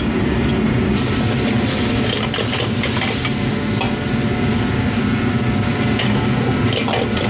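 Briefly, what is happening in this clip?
Steady roar of a commercial wok burner and kitchen extraction, with scattered clinks and scrapes of a steel ladle against the wok and steel sauce containers.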